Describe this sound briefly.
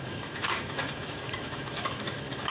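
Light metal clicks and knocks as a carburetor is worked loose from a small Briggs & Stratton single-cylinder engine and set down. About five separate clinks.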